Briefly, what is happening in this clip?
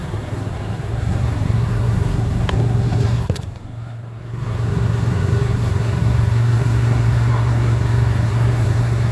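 Vehicle engine running with a steady low hum as it creeps along at a few miles an hour.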